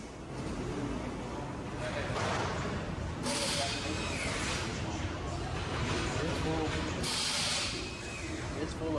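Compressed air hissing in four short bursts, near the start, about two and a half and three and a half seconds in, and about seven and a half seconds in.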